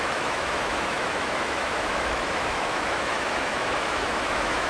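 Boeing 737-700's CFM56 jet engines idling as the airliner taxis, heard at a distance as a steady, even rushing noise.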